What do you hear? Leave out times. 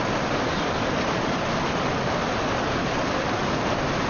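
Steady rushing of a waterfall, an even hiss of falling water.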